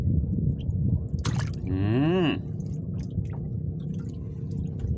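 Wet squishing and dripping as freshly caught scabbard fish are handled in the wet hull of a small boat, with small scattered clicks over a steady low rumble. A brief voice sound comes about two seconds in.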